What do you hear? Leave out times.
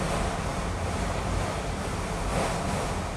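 Autorack freight cars rolling past on the rails: a steady rumble of steel wheels on track, with groups of clicks as wheels cross rail joints.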